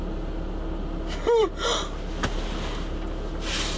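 A steady low hum fills the car cabin, with a short gasp-like vocal sound that bends in pitch about one and a half seconds in and a brief breathy hiss near the end.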